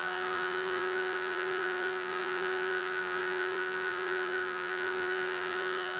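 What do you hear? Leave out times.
Handheld electric heat gun running steadily, its fan motor giving a constant whine with an airy hiss, while it heats the plastic of a car's intake mesh part.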